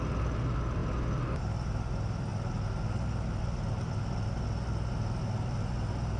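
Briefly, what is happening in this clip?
Engine-driven welder on a service truck running steadily at idle, with the rushing flame of a torch preheating the cold steel of a cracked excavator stick before welding.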